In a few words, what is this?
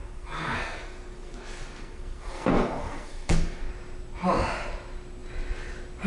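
gasping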